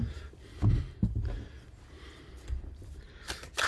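Oracle cards being handled on a desk: a few scattered taps and snaps, the sharpest one near the end.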